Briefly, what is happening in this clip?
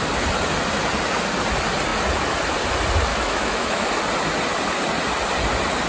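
Shallow mountain stream rushing over stones in small riffles: a steady, even rush of water.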